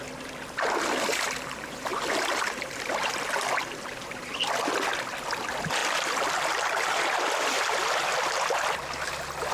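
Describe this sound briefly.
Shallow river water running and trickling.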